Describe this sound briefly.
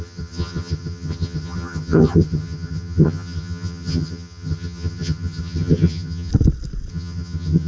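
Underwater sound picked up by a freediver's camera.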